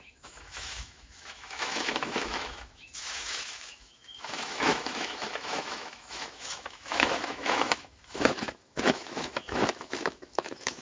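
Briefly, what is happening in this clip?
Plastic and foil pouches crinkling in irregular bursts as they are handled and filled by hand with dried tea leaves, which rustle and crackle as they go in.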